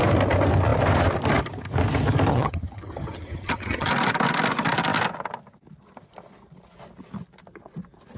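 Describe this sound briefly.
Cattle feed cubes poured from a bucket into a feed trough, clattering and scraping in bursts.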